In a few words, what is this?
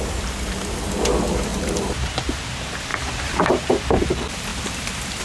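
rain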